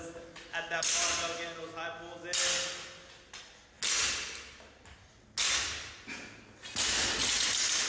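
Loaded barbell set down on the gym floor between high-pull reps: five heavy thuds about a second and a half apart, each with a short ring-out of the plates and room.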